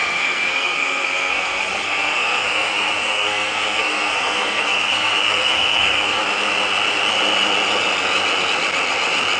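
Kaidang K70C quadcopter's motors and propellers spinning while it sits on the ground without lifting off: a steady high whine over a hiss of prop wash, rising slightly at the start and dipping about a second before the end. The owner puts it down to some motors not reaching full power and a battery he thinks is half dead.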